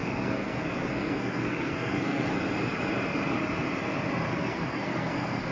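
Steady low hum and rumble of a running machine, even and unbroken.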